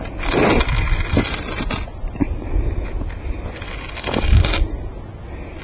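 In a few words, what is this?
snow scraping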